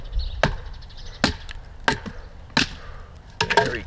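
A wooden baton knocks about six times on the spine of a Cold Steel bowie knife, driving the blade down through a stick of wood to split it. The strikes come roughly one every two-thirds of a second, with the last two close together near the end.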